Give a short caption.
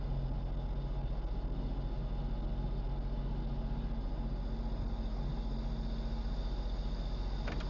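Supercharged engine of a Sea-Doo Speedster 150 jet boat idling steadily.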